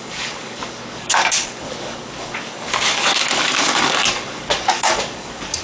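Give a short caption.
Chip bag crinkling and chips clicking and rustling onto a foil-lined baking sheet as they are taken out by hand and laid down, in irregular bursts of crackle.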